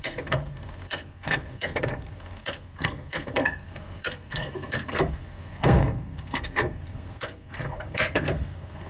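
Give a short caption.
Ratcheting bumper-style jack being pumped by its handle.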